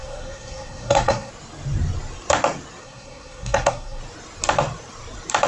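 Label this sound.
computer mouse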